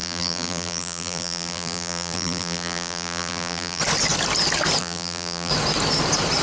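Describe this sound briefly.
Shallow seawater sloshing and trickling around a wading swimmer.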